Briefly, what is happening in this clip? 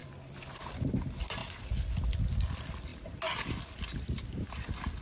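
A metal spoon knocking sharply against a stainless steel mixing bowl a few times as seafood papaya salad is stirred.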